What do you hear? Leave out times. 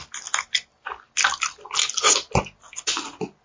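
Close-miked wet chewing and biting of soft, sauce-glazed meat pulled off the bone, in irregular smacking bursts.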